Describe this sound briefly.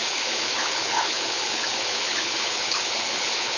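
Steady hiss of a wok steamer, water boiling under the rack beneath a plated steamed fish, with a few faint ticks.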